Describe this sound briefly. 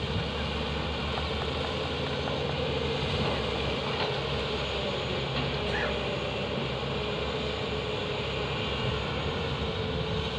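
Heavy diesel engines of Tata Hitachi hydraulic excavators and a Volvo 460 mining tipper running steadily while the excavators load coal, a constant drone with a few brief thumps.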